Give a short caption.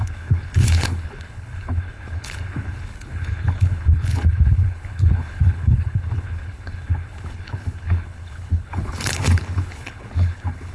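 Wind buffeting a kayak-mounted microphone with a steady low rumble.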